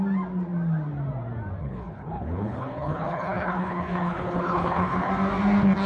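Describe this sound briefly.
Rally car engine running hard on a dirt stage.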